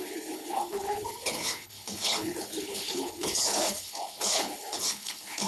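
A metal slotted spoon scraping and tossing potato sticks around a steel kadhai as they fry in oil, with a series of scrapes starting about one and a half seconds in, over a light sizzle.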